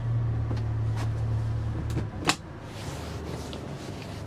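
Motorboat engine running steadily under reverse throttle to brake the boat's way, then dropping away about two seconds in, followed by a single sharp knock.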